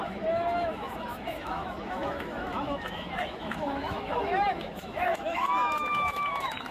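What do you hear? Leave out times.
Crowd of spectators talking and calling out in many overlapping voices.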